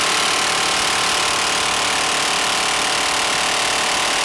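Minigun firing one long unbroken burst, very loud and steady throughout.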